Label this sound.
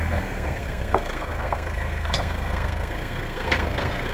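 truck engine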